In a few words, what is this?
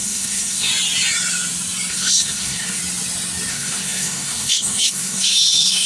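air hiss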